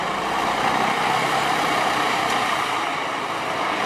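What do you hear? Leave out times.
Diesel engine of a Tatra 813 8x8 trial truck running steadily.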